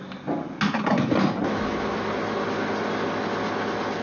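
A fuel nozzle knocks and clicks a few times against the car's filler neck, then the petrol pump runs with a steady hum as fuel is dispensed.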